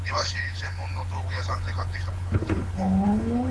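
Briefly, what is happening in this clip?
A voice speaking in short, scattered phrases over a steady low hum.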